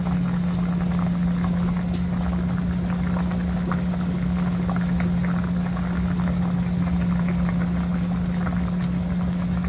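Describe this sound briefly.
Doenjang jjigae (soybean paste stew) bubbling at a rolling boil in a pot, over a steady low hum.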